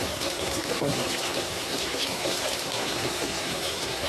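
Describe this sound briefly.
Steady tropical rain falling, an even rushing hiss with fine scattered drop ticks.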